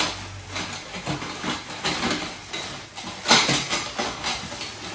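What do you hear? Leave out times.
Metal frame tubes of a 3D printer enclosure clinking and clattering against each other in irregular knocks as the bundle is handled on a table.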